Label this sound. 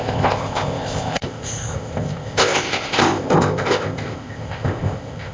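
kitchen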